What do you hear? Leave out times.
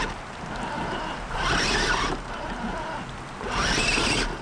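RC rock crawler's electric motor and gearbox whining, the pitch rising and falling as the throttle is worked, broken up by short noisy bursts.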